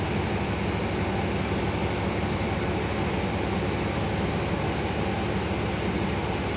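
Steady interior noise of a moving New Flyer Xcelsior XDE40 diesel-electric hybrid bus, its drive and road noise blending into an even sound with no sudden events.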